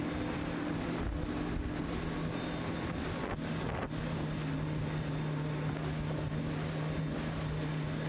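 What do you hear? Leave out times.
Personal watercraft (jet ski) engine running steadily at speed while under way on the water.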